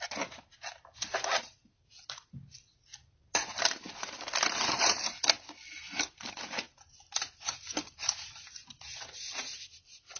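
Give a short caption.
Cup noodle packaging being torn and peeled open.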